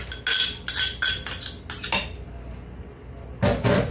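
Quick clinking taps of a utensil against a dish, about four a second, stopping a little over one and a half seconds in. Near the end, two dull knocks from a wooden pestle in its wooden mortar.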